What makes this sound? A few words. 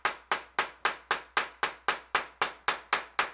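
hammer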